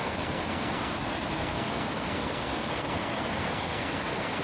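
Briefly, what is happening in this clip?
Mountain creek rushing over boulders in white-water rapids: a steady, unbroken rush of water.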